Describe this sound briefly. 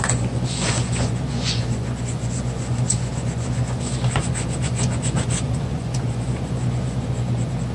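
Oil pastel scribbled and rubbed across a paper journal page: faint scratchy strokes.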